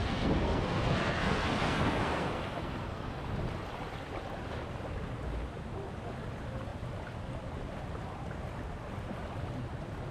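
Rushing water and wind buffeting the microphone during a ride down a water slide. The rush is loudest in the first two or three seconds, then settles to a lower, steady rushing.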